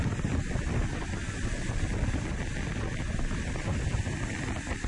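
Steady rushing roar of river water pouring over a dam spillway, with wind buffeting the microphone.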